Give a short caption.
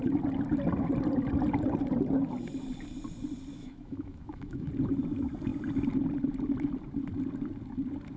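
Scuba diver's regulator breathing underwater.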